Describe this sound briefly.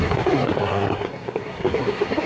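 Fireworks popping and crackling in rapid, irregular bursts, over the running engines of motorbikes and scooters passing close by.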